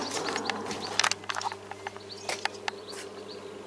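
A steady low buzzing hum with a few light clicks and taps.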